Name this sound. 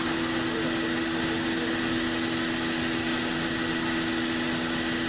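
CNC machine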